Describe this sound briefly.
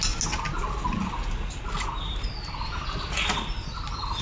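Birds chirping with many short, repeated calls, faint throughout.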